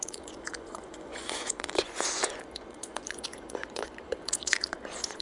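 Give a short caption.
Close-miked mouth sounds: irregular wet lip smacks and tongue clicks, many small sharp snaps.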